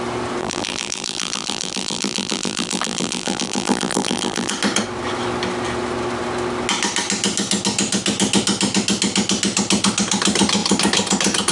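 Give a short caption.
Wood lathe spinning an out-of-round live oak bowl blank at about 430 RPM while a 5/8 inch bowl gouge makes an interrupted cut. The gouge strikes the blank's high spots in fast, evenly spaced knocks, in three stretches with the lathe humming alone between them.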